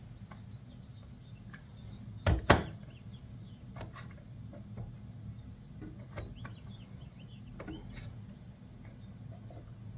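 Knocks and small clicks from a plastic radio casing being handled: a double knock about two and a half seconds in, then scattered light clicks over a low steady hum, with faint high chirps in between.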